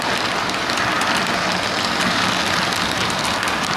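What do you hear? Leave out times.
Model freight train cars rolling past on the track: a steady rattling hiss of metal wheels on the rails, dotted with many small sharp clicks.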